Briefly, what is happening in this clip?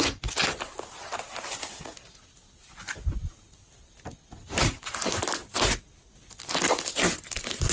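Glossy slime being kneaded, folded and stretched by hand. It gives irregular bursts of sticky crackling and sharp clicks, with short quiet pauses between handfuls.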